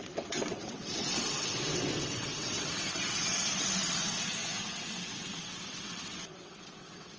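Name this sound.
frying egg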